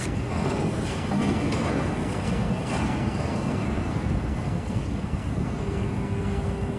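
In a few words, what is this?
broom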